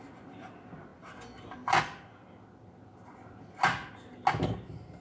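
Three sharp knocks, about two seconds in, near four seconds and half a second later, as a Total cordless circular saw is handled and shifted about on a tabletop.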